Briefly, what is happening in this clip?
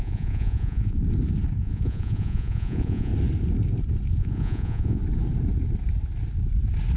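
Wind buffeting a GoPro's microphone during a ski run, a constant low rumble.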